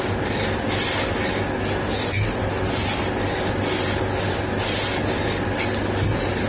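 A man breathing hard in rhythmic, airy surges, about one a second, while doing push-ups, with a sharp knock about two seconds in and a softer one near the end, over a steady low hum.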